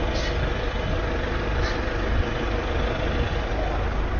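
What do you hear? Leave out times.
City street traffic.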